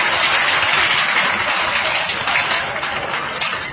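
Large crowd applauding a speaker, dense clapping that begins to thin out near the end.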